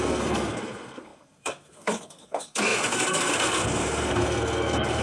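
Znen Eyas 50cc four-stroke scooter engine running, then dying away about a second in. A few short bursts follow before it fires up again just under three seconds in and runs on steadily. The engine is running again now that its burnt-out CDI ignition box has been replaced.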